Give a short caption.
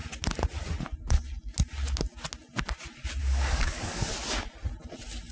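Jacket buttons being worked: a series of sharp, irregular clicks.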